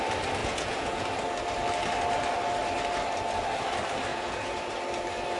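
O gauge model trains running on the layout: the steady whir of their electric motors and wheels rolling on the track, with a steady whine above it.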